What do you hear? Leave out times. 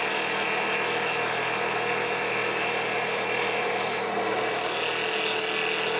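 CNC wood lathe running: the spindle motor hums steadily with a whine while the homemade cutter turns a spinning wood blank.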